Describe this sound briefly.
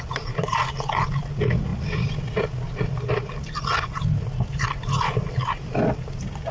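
Freezer frost being bitten and chewed close to the microphone.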